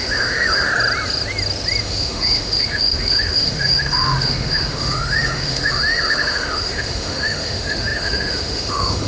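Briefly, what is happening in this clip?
Night animal chorus: an insect trills steadily at a high pitch.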